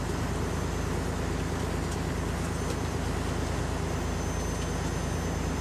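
Fishing boat's engine running steadily with the boat underway: a loud, even low drone that does not change.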